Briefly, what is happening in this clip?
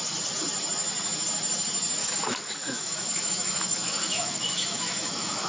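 Steady high-pitched insect chorus, one continuous shrill tone over a constant hiss.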